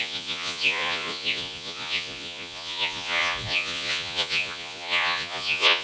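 Birds chirping repeatedly in short high notes, with a sharp knock near the end.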